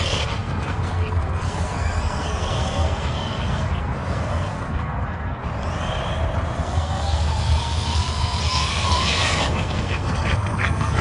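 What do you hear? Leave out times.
ARRMA Notorious RC truck's 1250 kV brushless motor, on a 4S battery, whining as it drives over grass, its pitch rising and falling as the throttle changes, over a steady low rumble.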